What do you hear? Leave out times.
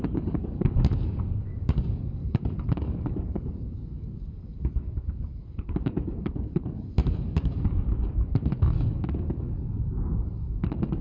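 Large aerial fireworks salute: shells bursting in quick succession, each a sharp bang, over a continuous low rumble of overlapping reports.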